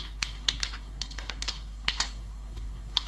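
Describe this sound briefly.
Typing on a computer keyboard: faint keystrokes tapped in short, irregular runs while a line of code is entered.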